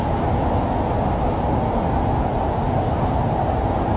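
Floodwater rushing fast along a street: a deep, steady rushing noise without breaks.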